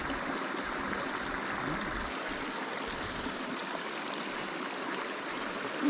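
Steady rushing of a stream flowing over rocks.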